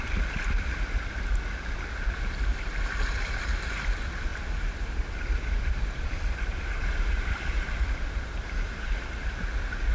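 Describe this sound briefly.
Sea water splashing and lapping against a kayak's hull on choppy water, with wind rumbling on the microphone.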